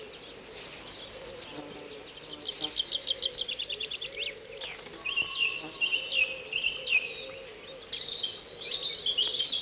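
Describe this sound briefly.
Chickadee calls.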